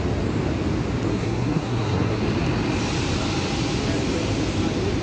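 Marcopolo G8 double-decker coach moving slowly past at close range, a steady rumble of engine and street noise. A hiss grows louder about three seconds in.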